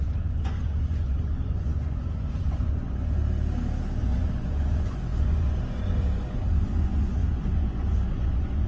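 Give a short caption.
Kubota mini excavator's diesel engine running steadily as the machine travels on its tracks.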